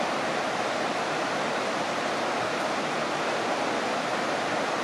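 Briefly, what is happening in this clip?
Waterfall: river water pouring over a rock ledge into churning whitewater, a steady, unbroken rushing.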